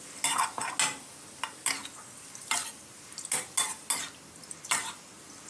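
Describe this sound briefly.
Metal spatula scraping and tapping against a steel wok in short, irregular strokes, scooping crisp fried garlic out of the oil into a wire-mesh strainer.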